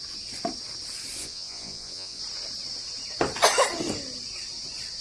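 Steady high-pitched chirring of insects, with a short, loud burst of sound about three and a half seconds in.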